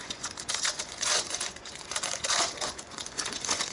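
Wrapper of a 2020 Bowman baseball card pack being torn open and crinkled: a run of irregular rustling crackles, loudest about two and a half seconds in.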